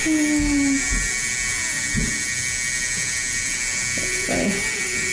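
Scalp micropigmentation pen, a small electric tattoo machine, buzzing steadily as its needle works into the scalp. A short low hum, like a voice, sounds in the first second.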